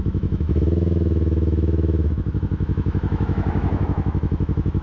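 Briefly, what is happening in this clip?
Yamaha YZF-R3's parallel-twin engine running low and steady with a few short throttle blips.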